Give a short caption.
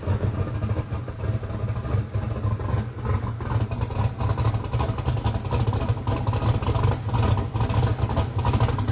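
Car engine, built by 3vPerformance, running.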